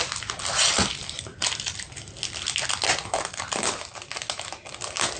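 Packaging of a diamond painting kit crinkling and rustling as it is handled and opened, with irregular sharp crackles.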